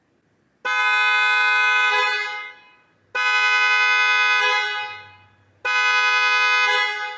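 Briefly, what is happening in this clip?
A pair of aftermarket horns on a 2022 Honda Civic sounding through the car's alarm: four long, loud blasts.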